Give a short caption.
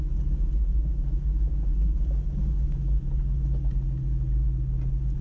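Toyota Tacoma driving along a dirt trail, heard from inside the cab: a steady, low engine drone over a dense rumble of road noise.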